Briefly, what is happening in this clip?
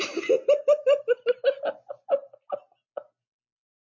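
A woman's uncontrollable laughing fit: breathy bursts of laughter.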